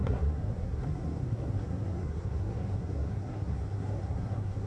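Detroit Diesel Series 60 diesel engine of a 2002 MCI D4000 coach-style transit bus running, heard from inside at the rear of the bus as a steady low drone.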